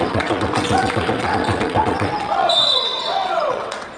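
A basketball being dribbled on a hardwood court with shoes squeaking, then a short, shrill referee's whistle about three seconds in that stops play.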